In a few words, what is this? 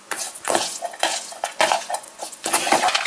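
spoon and bowl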